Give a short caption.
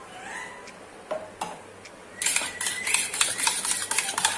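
Steel spoon scooping thick curd out of a stainless steel pot, clinking and scraping against the metal. After a short pause, the curd is stirred fast with the spoon in a steel bowl.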